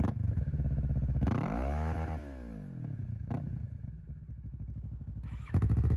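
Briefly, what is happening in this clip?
2020 Kawasaki Ninja 650 parallel-twin engines with the dB killers removed, heard one after the other.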